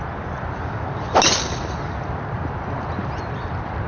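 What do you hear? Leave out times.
Golf driver striking a teed ball on a hard full swing.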